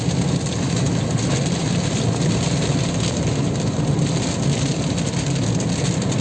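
Heavy rain falling on a moving vehicle, over the steady engine and road noise of driving.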